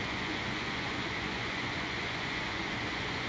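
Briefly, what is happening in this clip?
Steady cabin noise inside a Boeing 787 Dreamliner on approach: the even rush of engines and airflow.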